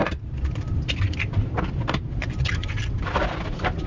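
Scattered light clicks, knocks and clinks of kitchen items and food containers being handled, picked up and set down, with the sharpest knocks about a quarter second in and about two seconds in.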